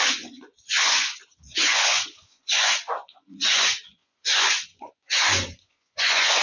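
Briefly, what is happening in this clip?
A broom swept in quick, regular strokes across a wet concrete floor to wash it down.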